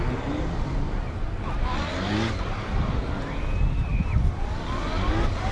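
Honda CB1300P police motorcycle's inline-four engine revving hard and easing off again and again as it is flicked through a tight slalom of cones, the pitch rising several times over a steady low rumble.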